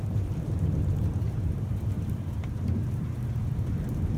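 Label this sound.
thunder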